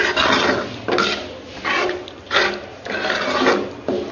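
Metal spoon scraping and stirring against the bottom and sides of a metal karahi, in repeated rasping strokes, as minced mutton and yogurt are mixed together.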